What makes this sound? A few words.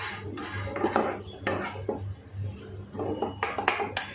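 spatula in pan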